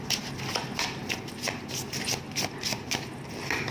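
A deck of oracle cards being shuffled and handled: a run of quick, irregular card snaps and flicks, about three or four a second, with one sharper snap near the end.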